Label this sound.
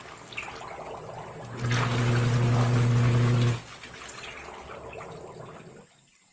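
washing machine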